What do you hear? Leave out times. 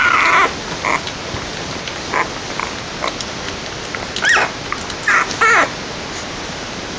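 Week-old puppies whimpering and squeaking.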